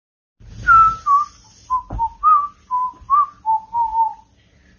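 A person whistling a tune: a string of short notes, each sliding up or down, with a brushing hiss under the first notes and a single knock about two seconds in.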